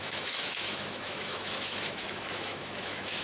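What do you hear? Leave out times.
Paper rustling and sliding as a cut-paper labyrinth wheel is handled and turned against a paper page: irregular short scrapes and rustles.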